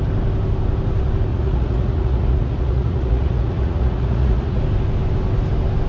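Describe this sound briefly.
Scania R450 lorry on the move: steady engine and road rumble.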